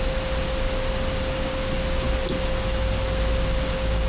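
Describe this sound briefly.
A steady faint tone in the background.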